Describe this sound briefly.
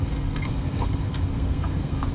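Outdoor ambience.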